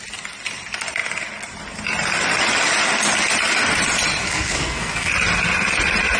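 Playing cards toppling one after another like dominoes on a tiled floor: a fast, dense clatter of card edges slapping down. Sparse ticks at first, thickening into a steady crackling rush about two seconds in, as many lines of cards fall at once.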